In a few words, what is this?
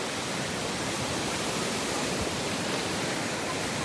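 rushing water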